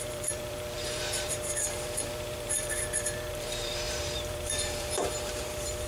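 Soldering iron tip clicking and clinking against the metal base pins of a 3-500Z glass transmitting tube while the pins are re-tinned, with two sharper clicks, about half a second in and near the end, and a few lighter ticks and a soft hiss of hot flux between.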